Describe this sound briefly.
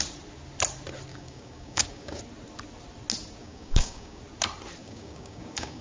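Clear slime being pressed and poked by hand, giving sharp popping clicks as trapped air bursts.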